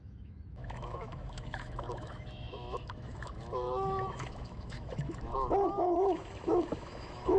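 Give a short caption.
Kayak being paddled, with water splashing and gurgling around the paddle and hull.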